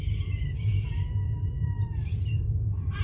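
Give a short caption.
Herring gulls calling: a string of varied separate cries.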